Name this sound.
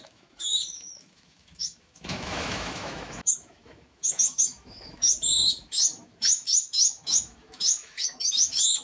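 finch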